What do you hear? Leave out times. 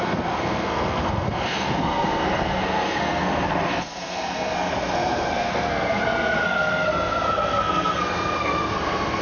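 Osaka Metro subway train braking into the platform, its motor whine falling steadily in pitch over the rumble of the wheels.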